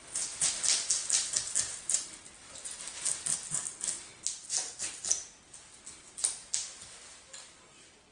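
A knife blade scraping the scales off a large striped bass in rapid, short strokes, several a second at first, then more spaced out, easing off near the end.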